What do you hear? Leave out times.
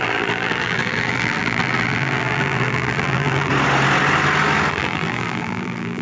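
Motor vehicle engine approaching and passing close by.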